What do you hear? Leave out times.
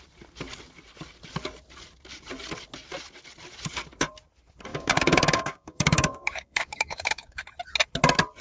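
Lye poured slowly into a citric acid solution in a stainless steel pot, crackling and fizzing as it reacts, with a spatula stirring and scraping against the pot and the glass jug.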